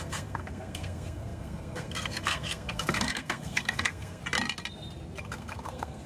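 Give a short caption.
Metal utensils clinking, tapping and scraping against steel pans and bowls as omelettes are cooked, in irregular bursts over a steady low rumble.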